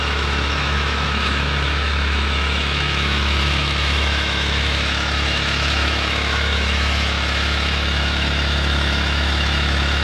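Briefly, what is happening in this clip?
Small outboard motor on a kayak running steadily, pushing the boat along.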